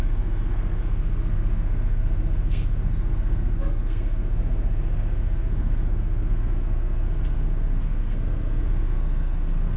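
Heavy tow truck's diesel engine running steadily, with two short hisses of air about two and a half and three and a half seconds in.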